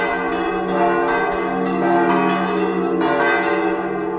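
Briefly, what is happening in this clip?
Church bells ringing continuously, strike after strike overlapping into a dense, sustained peal.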